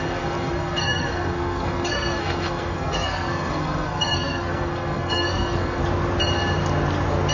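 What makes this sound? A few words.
train bell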